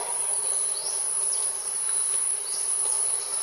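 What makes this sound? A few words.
insect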